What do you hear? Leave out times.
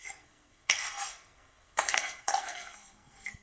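A steel spoon scraping and knocking thick ground chutney out of a stainless steel mixer-grinder jar.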